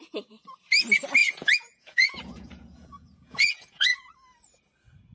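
A small dog yelping and squealing in short, high-pitched cries in several bursts, with a low growl partway through. These are the frightened, defensive cries of a cornered dog being grabbed by gloved hands.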